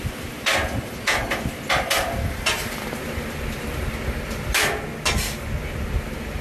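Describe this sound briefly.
Metal spatulas clacking and scraping on a Blackstone flat-top griddle, chopping up thin-sliced chicken, over a steady sizzle of the meat frying.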